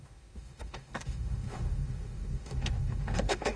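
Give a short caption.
Hands handling electrical wires and small connectors: scattered clicks, taps and rustling.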